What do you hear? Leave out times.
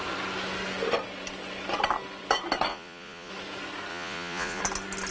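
Electric blender running steadily, puréeing green chard.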